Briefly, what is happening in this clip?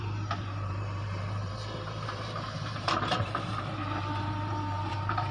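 Diesel engines of a JCB backhoe loader and a Mahindra 575 DI tractor running steadily while the backhoe digs and loads soil into the tractor's trolley. Occasional sharp knocks come from the bucket and stones.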